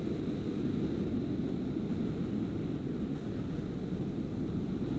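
Steady low rumbling background noise with no clear pitch, heard through a video call's microphone.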